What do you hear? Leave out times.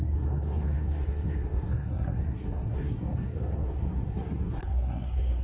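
A motor vehicle engine running steadily with a low rumble, over background voices.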